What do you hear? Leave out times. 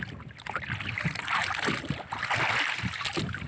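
Wind buffeting the microphone in uneven gusts, with small waves lapping and slapping against the hull of a small outrigger canoe.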